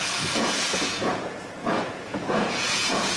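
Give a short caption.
Ivatt Class 2MT 2-6-0 steam locomotive No. 46447 pulling away, its exhaust beating in loud hissing chuffs.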